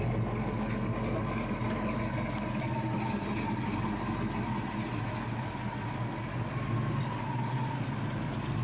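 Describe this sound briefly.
1969 Dodge Charger R/T's 440 big-block V8 revving and pulling away, its pitch rising and falling. After a break comes a stretch of rapid uneven pulses.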